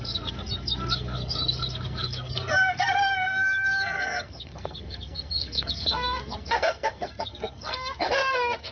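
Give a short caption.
Baby chicks peeping continuously: many short, high, falling chirps.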